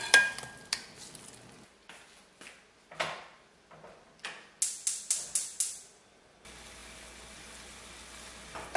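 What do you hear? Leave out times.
Kitchen handling sounds: a metal colander clinks at the sink.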